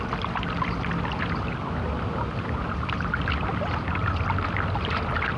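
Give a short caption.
Small wind-driven waves lapping and splashing at the water's edge in a steady patter of little ticks.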